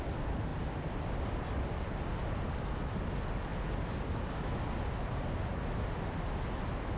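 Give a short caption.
Steady road and wind noise of a car driving at speed.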